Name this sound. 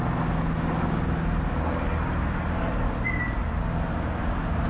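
vehicle engine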